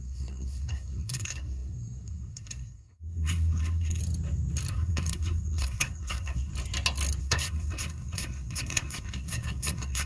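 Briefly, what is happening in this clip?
Socket ratchet clicking as a brake caliper mounting bolt is run in.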